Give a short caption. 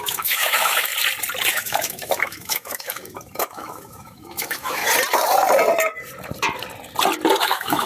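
Water splashing over cut rohu fish in a steel plate as they are rinsed, in several pours with short pauses between, along with hands rubbing the wet fish.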